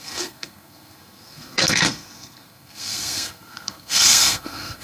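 Hands handling a wooden hive box and its freshly routed pine board: a short wooden clatter about two seconds in, then two brief scraping or brushing sounds.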